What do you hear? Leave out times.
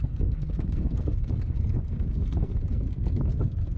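Hoofbeats of a harness horse trotting on a dirt track, heard close from the sulky it pulls, under a heavy wind rumble on the microphone.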